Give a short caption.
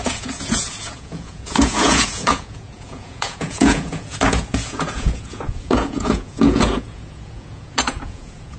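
Unboxing handling noises: a cardboard box and a hard plastic tool carry case rustling, scraping and knocking as they are handled and the case is opened, with irregular sharp clicks and knocks.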